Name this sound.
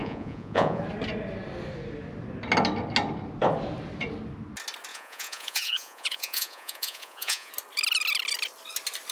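hand tools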